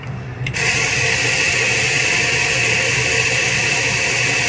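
A hair dryer switched on about half a second in after a couple of light clicks, then blowing steadily.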